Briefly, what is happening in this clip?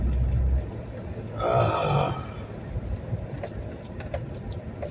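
Low rumble of a vehicle creeping along, heard from inside the cabin.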